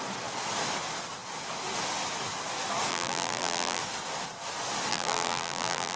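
Steady rushing and churning of water from the paddle wheels of the paddle steamer Stadt Luzern alongside the pier.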